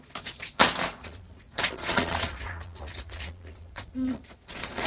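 Plastic snack bags crinkling and rustling in irregular bursts as they are handled.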